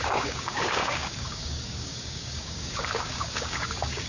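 A hooked largemouth bass splashing at the water's surface as it is played to the bank, loudest in the first second, with a few smaller splashes about three seconds in.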